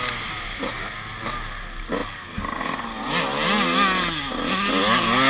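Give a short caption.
Honda CR 125 two-stroke motocross engine with a Mugen cylinder and FMF Fatty exhaust, heard from the rider's helmet camera, revving up and falling off again and again through the gears.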